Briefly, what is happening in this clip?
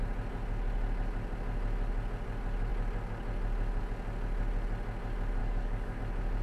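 A Cummins DMF14HZ inline-six diesel engine in a KiHa 47 diesel railcar idling steadily, with an even, slow throb.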